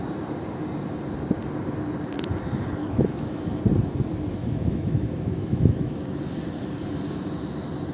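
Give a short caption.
Steady jet aircraft noise from an Emirates Boeing 777-300ER's GE90 engines.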